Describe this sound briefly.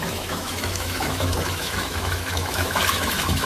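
Water running steadily from a bathtub tap, pouring into a partly filled tub.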